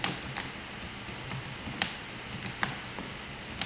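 Typing on a computer keyboard: scattered, irregular keystrokes with short pauses between them.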